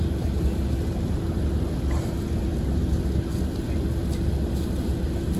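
Steady low rumble of an engine running, with a constant hum over it.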